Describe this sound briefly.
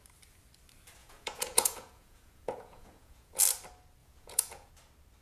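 A hand tool working a bolt at the top of a motorcycle's girder front fork.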